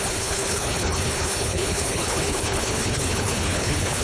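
Steady rushing roar of floodwater pouring across a street and down a flight of steps, with a faint steady hum underneath.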